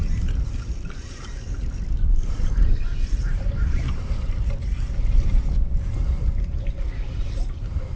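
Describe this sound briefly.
A fishing reel working against a hooked tarpon, its gears and drag ratcheting while the fish is fought on light braided line, over a steady low rumble.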